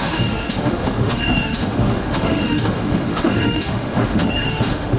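GWR Prairie tank engine 5521 hauling its train, heard from the carriage just behind it: a steady rumble with sharp regular clicks, about two a second, each with a brief high ring.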